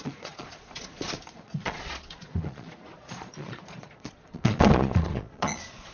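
Knocks and clicks of a wooden front door being handled and opened, with a heavy thud of the door about four and a half seconds in. A bath tap is then turned on and water starts running steadily near the end.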